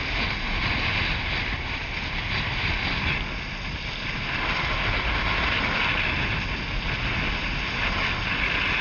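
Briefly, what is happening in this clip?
Steady wind buffeting the microphone, with water rushing past a kiteboard as it rides across the water.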